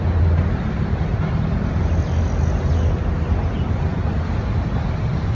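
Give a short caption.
Steady low rumble of city road traffic.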